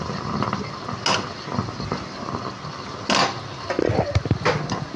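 A steel spoon clinking against a steel kadhai as boiled amla are slid into sugar syrup. There are two sharp clinks, about a second and a half and three seconds in, then a few lighter taps, over a faint steady hiss.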